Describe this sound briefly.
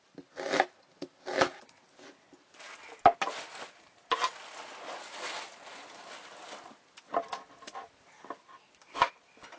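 Kitchen knife slicing an onion on a plastic cutting board.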